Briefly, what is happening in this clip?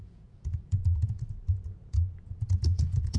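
Computer keyboard being typed on, the keystrokes coming in short runs with brief pauses between them.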